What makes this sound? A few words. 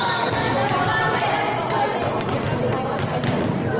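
ball bounce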